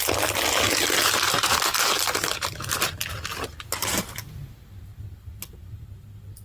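Packaging of a pack of butterfly hair clips crinkling and tearing as it is opened by hand, for about four and a half seconds, then a few faint clicks of the small clips being handled.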